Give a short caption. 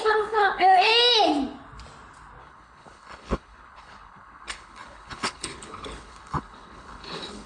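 A young child's voice babbling with no clear words.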